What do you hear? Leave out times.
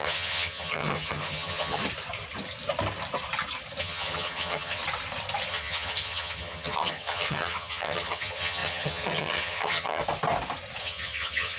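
Kitchen tap running into a metal sink while dishes are washed and rinsed, with plates clinking against each other and the sink now and then.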